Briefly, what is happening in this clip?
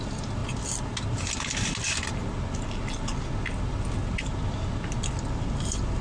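Close-up chewing and biting of McDonald's french fries, with several short crisp rustles, likely the paper fry bag as fries are taken out, over a low steady rumble.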